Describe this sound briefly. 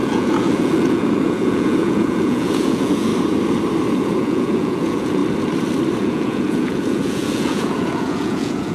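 Metal ladle knocking and scraping in a large aluminium pot as grated carrot, milk and sugar are stirred.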